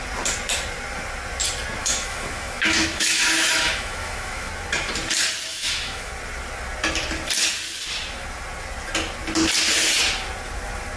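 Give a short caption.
Hand tools working on a heavy-truck automatic transmission during teardown: many scattered sharp metal clicks and taps.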